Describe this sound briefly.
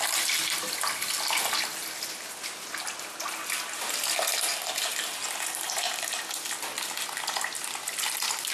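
Broth pouring from a saucepan through a mesh strainer into a stainless steel stockpot, with clinks of metal on metal from the pans and ladle.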